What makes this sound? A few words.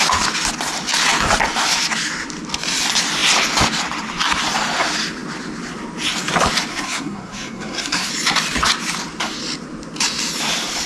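book pages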